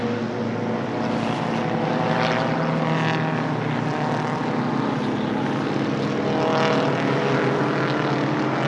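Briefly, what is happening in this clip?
Engines of several pre-war racing sports cars running hard.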